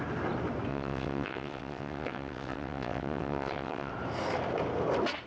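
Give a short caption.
Skateboard wheels rolling over rough asphalt, broken by repeated sharp clacks of the board's tail, landings and impacts against a concrete ledge.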